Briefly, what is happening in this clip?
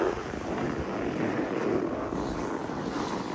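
Snowboard sliding and scraping over firm groomed snow, mixed with wind rushing over the microphone.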